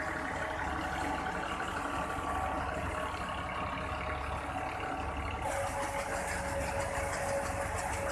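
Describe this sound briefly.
Tractor engine and wheat thresher running steadily together: the tractor drives the threshing drum through a shaft while wheat is fed in.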